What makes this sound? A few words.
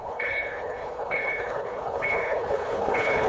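freight train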